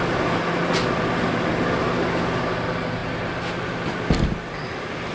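Steady motor hum with a rush of air, and about four seconds in a heavy thump as the MDF subwoofer enclosure is handled over the router table, with a few lighter knocks near the end.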